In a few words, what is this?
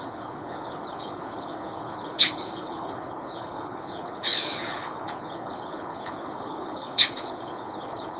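bird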